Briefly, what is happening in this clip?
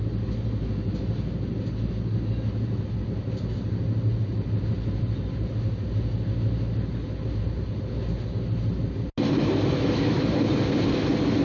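Moving passenger train heard from inside a sleeper coach: a continuous running rumble of wheels on rail.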